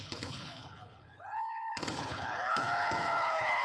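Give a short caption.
Fireworks going off: crackling and popping bursts.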